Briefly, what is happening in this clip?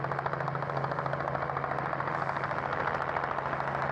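Light helicopter approaching and landing.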